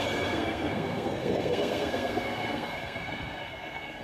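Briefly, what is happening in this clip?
Intercity passenger coaches rolling past behind an electric locomotive.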